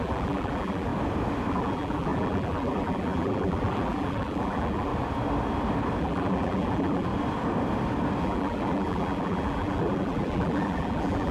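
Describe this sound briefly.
Interior running noise of a JR 209 series 3100 subseries GTO-VVVF electric train (set Hae 71, MT68 traction motors) travelling between stations: a steady, loud rumble of wheels on rail with faint steady whines from the drive.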